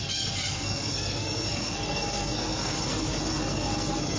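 A steady low motor rumble that grows louder toward the end, with a couple of short high squeaky calls at the very start.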